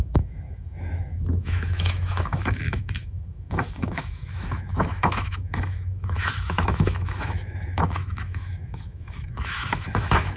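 Pages of a hardcover picture book being turned by hand: paper rustling and scraping, with a few sharp taps as the pages and hand land on the book, the loudest near the end.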